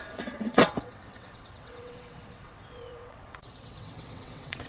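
Metal lid of a Weber Jumbo Joe charcoal kettle grill being lowered and set down, with a sharp clank at the start and another about a second in. Then a faint, high, rapidly pulsing trill comes twice in the background.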